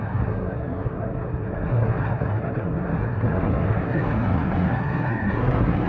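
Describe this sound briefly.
Motor and propeller of a large foam RC plane, heard from the plane's onboard camera: a loud steady hum that steps up and down in pitch with the throttle, mixed with wind rush.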